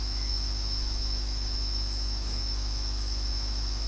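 Steady high-pitched insect trill, like crickets, over a low electrical mains hum. It is background sound in a pause of a recorded talk.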